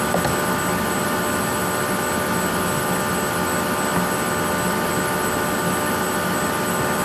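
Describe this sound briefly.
Steady electrical hum.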